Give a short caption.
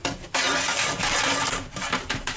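Scraping and rustling of a radio cabinet being handled and shifted on a wooden workbench, with the power cord rubbing through the hole in its back panel and a few light knocks.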